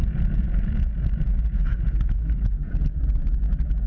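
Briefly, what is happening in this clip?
Trek Remedy 8 mountain bike riding over grass and dirt on knobby tyres, heard through a GoPro housing: a loud, steady low rumble of tyres and rushing air, with scattered knocks and rattles from bumps.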